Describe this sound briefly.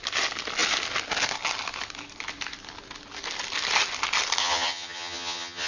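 Thin plastic bags crinkling irregularly as hands open and unwrap the two sticks of a two-part epoxy putty.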